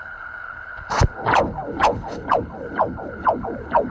Mega Bridge, Bangkok cable pows